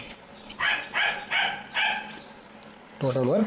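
A dog barking four times in quick succession, about half a second in; a man's voice starts near the end.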